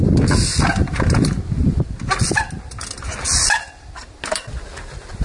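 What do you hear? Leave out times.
Trials bike hopping on boulders: the tyres and wheels land on rock in sharp knocks.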